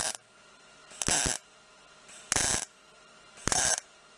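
MIG welder arcing in four short welds, each under half a second and about a second apart: stitch-welding filler onto a torn motorcycle headlight bucket to build up missing metal.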